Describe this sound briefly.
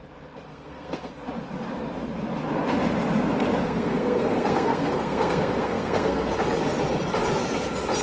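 A Stadler GTW diesel multiple unit passing close by on a steel-girder bridge.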